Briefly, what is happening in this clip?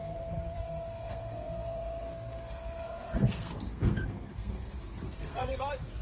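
Around a small narrow-gauge saddle-tank steam locomotive standing at rest.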